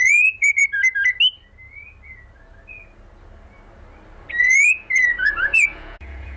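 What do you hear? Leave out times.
White-rumped shama singing: four loud bursts of rising whistled phrases with sharp, high notes, with softer single whistles between them.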